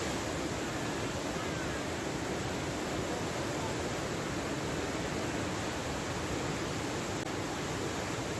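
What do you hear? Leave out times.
A mountain river in flash flood after a cloud burst, its swollen, turbulent water rushing past in a steady, loud torrent.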